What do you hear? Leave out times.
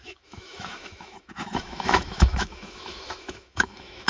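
Steel pliers and channel-lock pliers being handled and slid into a canvas tool bag: scattered clicks and knocks of metal tools.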